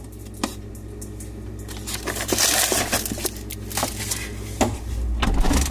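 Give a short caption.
Food and containers being handled in a refrigerator: packaging crinkling and rustling, with scattered clicks and knocks of containers, over a steady low hum.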